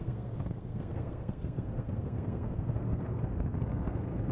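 Motorcycle riding at freeway speed, heard as engine and road noise under wind buffeting the camera microphone, mostly low and uneven.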